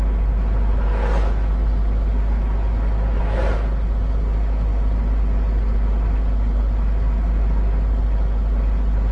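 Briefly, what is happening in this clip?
Steady low engine and road rumble heard inside a vehicle's cabin as it drives along a paved road.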